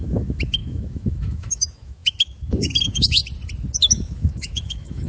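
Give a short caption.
European goldfinch giving its rapid 'tib-tib' chatter of short, quick call notes in repeated bursts, the kind of call played to stir captive goldfinches to sing. A low rumbling noise swells and fades underneath.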